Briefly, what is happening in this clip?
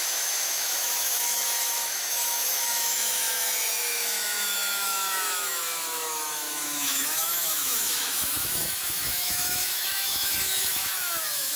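Makita circular saw fitted with a thin 1 mm cutting disc, cutting through the van's sheet-steel roof panel.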